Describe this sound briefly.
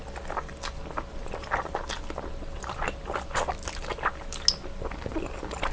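Close-miked eating of chewy Chinese glass noodles in a cold sauce: a continuous run of wet chewing and slurping mouth sounds, made up of many short clicks.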